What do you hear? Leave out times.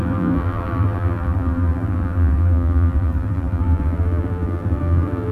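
Motorcycle engines running at low revs with a steady, even pulse as several bikes ride slowly together.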